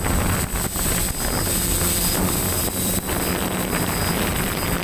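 Quadcopter's electric motors and propellers whirring steadily, heard close up from the craft's onboard camera, with a thin high whine over a low hum. Wind buffets the microphone, and the sound dips briefly a few times.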